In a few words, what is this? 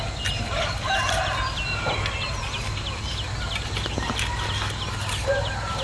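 poultry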